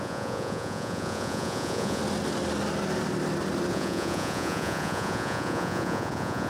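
Busy city street traffic: motorbike, minibus and car engines and tyre noise blending into a steady rumble, growing a little louder around the middle as motorbikes pass close by.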